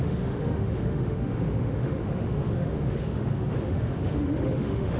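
Underground metro station escalator running, heard while riding it down: a steady low rumble.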